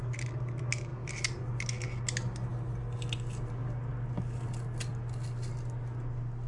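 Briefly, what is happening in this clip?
Metal garlic press crushing garlic cloves: repeated crunching and sharp clicks from the squeezed handles, over a steady low hum.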